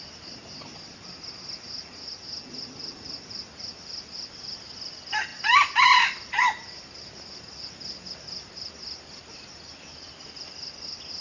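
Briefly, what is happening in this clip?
Red junglefowl roosters crowing.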